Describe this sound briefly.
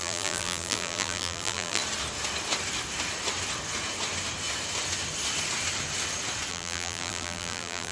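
Oyang B460 square-bottom paper bag machine running at 80 bags a minute: a steady mechanical clatter with a rapid, even train of clicks over a hiss.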